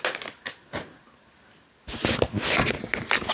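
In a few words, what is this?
cellophane wrap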